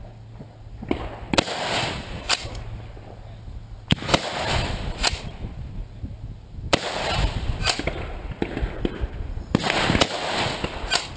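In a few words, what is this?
rifle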